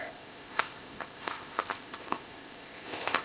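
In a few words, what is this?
clicks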